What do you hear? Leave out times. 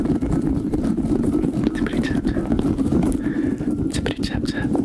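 A squishy puffer ball with rubbery strands rubbed and squeezed by hand close to the microphone, a dense continuous rustling friction sound with rapid scratchy strokes.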